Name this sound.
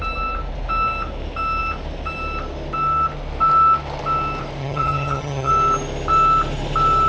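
reversing alarm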